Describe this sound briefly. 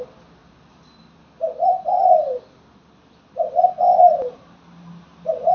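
Spotted dove cooing.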